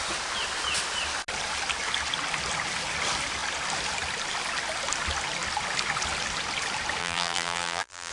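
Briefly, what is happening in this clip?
Steady rushing of a flowing forest stream, with small clicks and a few brief high peeps over it.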